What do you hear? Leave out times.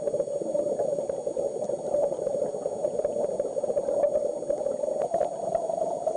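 Muffled underwater bubbling and rushing from a scuba diver's exhaled regulator bubbles, heard through a camcorder's underwater housing. The noise swells and fades in long waves, with faint crackles throughout.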